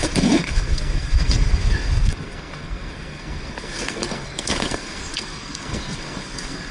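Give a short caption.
Close-up handling noise of packing a bicycle: bag fabric rustling, cords being pulled through and tied, and light clicks and knocks from buckles and the metal rear rack.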